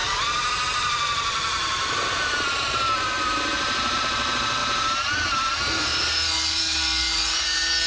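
Handheld electric power tool running under load, a loud motor whine that wavers and bends in pitch, then holds at a steady pitch for the last few seconds.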